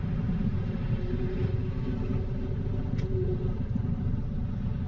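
Steady low rumble of wind on the microphone and wheels running over pavement while riding a Segway D40X electric kick scooter, with one brief click about three seconds in.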